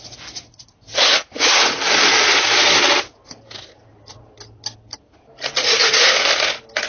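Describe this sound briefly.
Steel strips and a square steel tube being handled on a steel-topped workbench: metal pieces clinking and clattering against each other and the bench.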